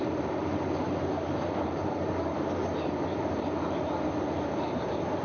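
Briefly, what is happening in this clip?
Cabin noise of an MTR M-Train running through a tunnel: a steady, even rumble of wheels on rails.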